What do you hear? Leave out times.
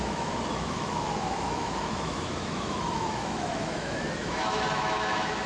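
A distant siren wailing, its pitch slowly rising and falling, over a steady background rush.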